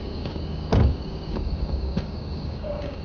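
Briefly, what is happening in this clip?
Crickets chirping steadily.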